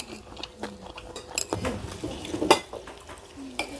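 Metal spoon scraping and clinking against a plate while scooping up rice: a string of short clinks and scrapes, the loudest nearly three seconds in.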